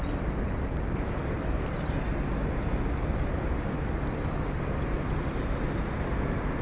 München-Flughafen, Germany - In the Square
In the Square
Munich International Airport (MUC), Oberding, Germany, 6 May 2014